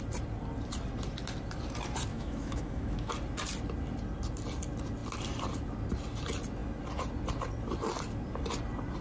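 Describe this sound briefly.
Hands stretching, squeezing and pressing a clay-and-icing hybrid slime, giving irregular soft crackles and pops: the sizzle of icing slime.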